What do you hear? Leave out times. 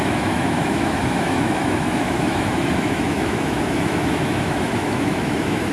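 Flooded river running high after heavy rain: muddy floodwater rushing past the bank in a steady noise of running water.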